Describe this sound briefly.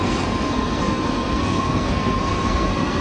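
Steady rumble of a Seoul Subway Line 4 train approaching through the station tunnel.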